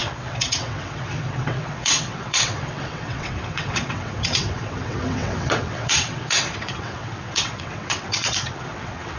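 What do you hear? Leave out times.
Sharp metallic clicks, a dozen or so at uneven intervals and some in quick pairs, from a click-type torque wrench breaking over as each crankshaft main bearing cap bolt reaches its set torque of about 5.5 kg·m. A low steady hum runs underneath.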